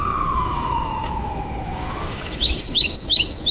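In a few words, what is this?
songbird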